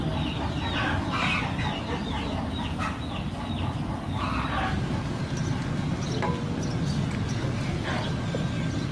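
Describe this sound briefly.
Chickens clucking.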